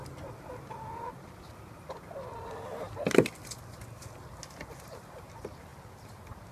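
Backyard hens clucking in short calls, with one loud thump about three seconds in.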